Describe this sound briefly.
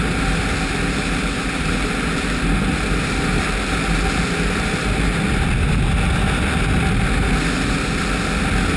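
Ski-Doo snowmobile with a Rotax 1200 4-TEC four-stroke three-cylinder engine running at trail speed, engine and track noise together.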